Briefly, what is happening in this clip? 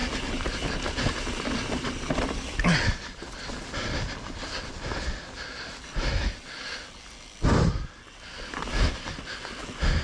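Mountain bike descending a loose dirt woodland trail: tyres rolling over dirt and leaves with a steady rushing noise, and frequent short thuds and rattles as the bike goes over bumps.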